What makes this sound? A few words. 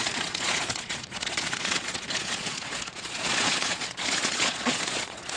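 plastic wrapper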